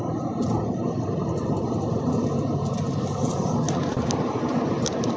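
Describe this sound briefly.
Steady low rumbling noise with a few faint clicks.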